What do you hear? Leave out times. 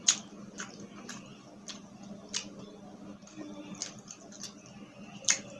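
Close-miked eating sounds from someone eating by hand.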